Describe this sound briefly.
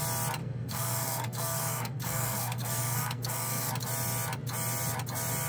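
A small battery-powered, low-pressure air compressor runs with a steady hum while a Gaahleri Ace airbrush sprays primer.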